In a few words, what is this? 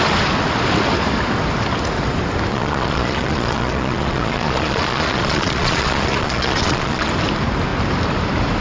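ocean surf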